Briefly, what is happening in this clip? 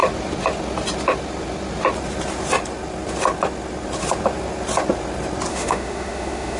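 Kitchen knife chopping food on a wooden cutting board.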